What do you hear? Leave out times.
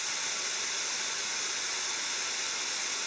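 Small mountain creek running, a steady rushing hiss of flowing water.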